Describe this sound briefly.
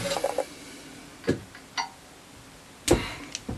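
Small metal hand tools, pliers and a screwdriver, clicking and clattering against a 3D printer's aluminium bed plate and its screws in irregular knocks.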